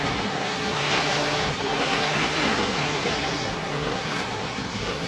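Water rushing and splashing along the hull of an Alberg 30 sailboat under way, with wind and a low steady hum underneath.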